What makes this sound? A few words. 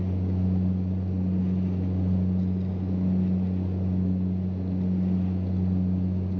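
turboprop engine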